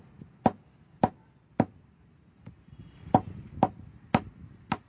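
A hand-held stone knocking an almond in its shell to crack the shell open. There are eight sharp knocks, about two a second, in two runs of four with a pause of about a second and a half between them.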